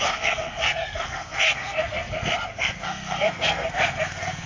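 Dogs barking and yipping in rapid, repeated calls. A motorcycle engine runs underneath and grows louder in the last second or two as it comes close.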